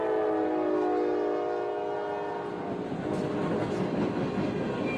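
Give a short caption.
Freight train with a lead GE Evolution-series locomotive sounding its multi-note air horn.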